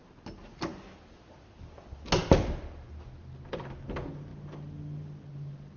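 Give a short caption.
Wooden drawer being pushed shut: a couple of light clicks.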